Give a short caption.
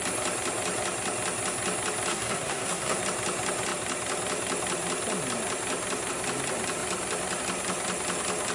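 HIGHTEX 7273PLK automatic pattern sewing machine stitching heavy camouflage belt webbing: a rapid, even needle clatter that runs on without pause, with a steady high whine above it.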